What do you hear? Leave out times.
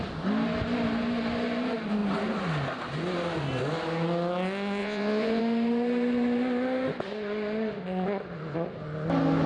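Rally car engines at full throttle, revving up through the gears and dropping back again for the bends. Several passes follow one another with abrupt changes of car.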